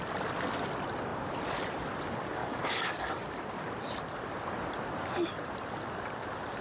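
Shallow rocky river rushing over stones in a steady hiss, with a couple of short splashes from a bather about two and a half and three and a half seconds in.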